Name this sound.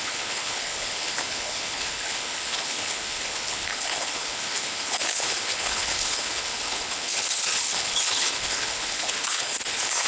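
leaves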